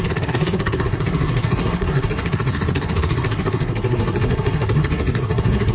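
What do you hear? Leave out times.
Motorized outrigger boat's engine running steadily at cruising speed, a loud, even drone with a constant hum, over the rush of water along the hull.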